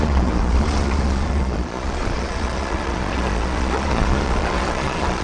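Wind buffeting the microphone: a steady low rumble under an even rushing hiss, dipping briefly a little after one and a half seconds in.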